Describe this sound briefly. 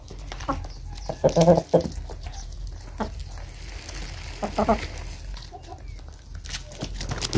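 Chickens clucking in short, soft bursts while pecking at feed on concrete, with scattered light taps.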